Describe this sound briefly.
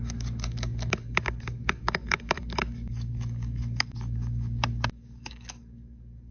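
Small sharp clicks and taps of metal tweezers and a spudger working an opened iPhone's internal brackets and flex-cable connectors, over a steady low hum.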